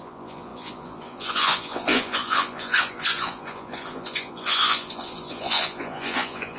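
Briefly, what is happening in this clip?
Crisp Korean fried chicken bitten and chewed close to the microphone: a dense, irregular run of crunches and crackles.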